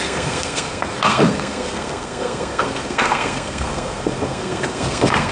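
Plastic push-type retaining clips on a car's radiator-support cover being pressed in and pried out with a tool: four sharp plastic clicks and knocks, the loudest about a second in.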